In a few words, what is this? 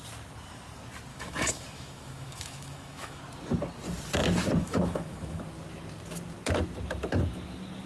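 handling noise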